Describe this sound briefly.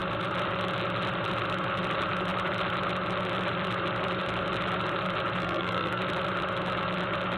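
Suzuki GSX750F motorcycle's inline-four engine running under way at a steady pitch, with no change in revs.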